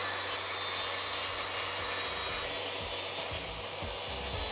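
Plunge-cut track saw running along its guide rail and cutting across the slats of a tambour door. It starts abruptly, then holds a steady, high-pitched cutting noise over the motor's hum.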